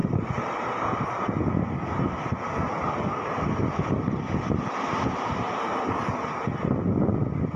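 Hazarduari Express passenger train running at speed through a station without stopping, heard from an open coach doorway: a loud, steady rumble with a rapid, uneven rattle of the wheels on the track.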